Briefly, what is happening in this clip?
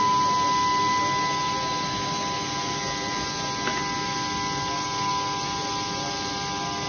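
Steady hum with a high whine held at one pitch, like workshop machinery or electrical equipment running.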